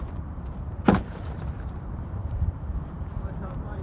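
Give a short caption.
A steady low rumble with a few sharp knocks.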